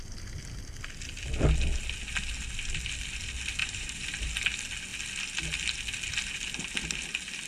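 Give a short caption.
Underwater ambience picked up through a diving camera: a steady hiss of the sea.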